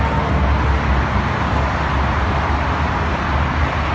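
Steady outdoor background noise with a constant low rumble and no distinct events.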